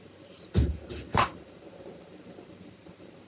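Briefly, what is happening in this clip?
A paper comic magazine being handled and put down.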